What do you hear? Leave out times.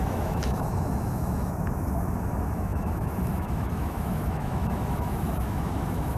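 A passing train: a steady, unbroken deep rumble.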